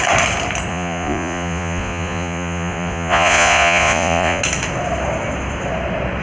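Uncooked rice grains rustling and rattling as a heap of rice is handled on a concrete floor, in two short bursts about four seconds apart, each with a sharp click.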